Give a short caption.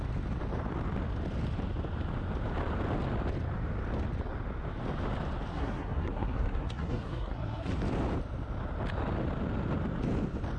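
Wind buffeting the microphone of a Honda Forza 350 scooter at road speed, a loud uneven rumble, with the scooter's single-cylinder engine running underneath as it accelerates.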